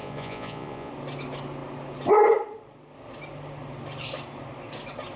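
A dog barks once, loud and short, a little over one and a half seconds in. Under it, faint quick high squeaks come about twice a second from a lovebird chick taking formula from a feeding syringe, over a low steady hum.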